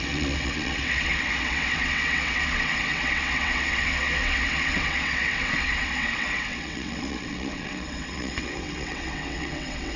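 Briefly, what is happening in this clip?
Seaplane's turboprop engines running at taxi power, heard inside the cockpit.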